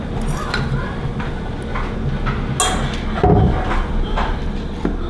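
Kitchen clatter: scattered light clinks and knocks of dishes and utensils, with a sharp knock about three seconds in and a louder thump just after it.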